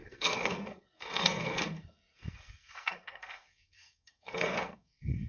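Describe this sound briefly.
Steel-framed fiber-cement wall panel scraping and grinding along a concrete slab as it is raised and stood upright.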